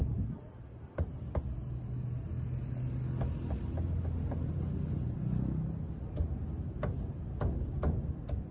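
Cleaver chopping cooked meat on a round wooden chopping block. There are two sharp chops about one and a half seconds in, then a regular run of chops about two a second from about six and a half seconds in, over a low steady rumble of street traffic.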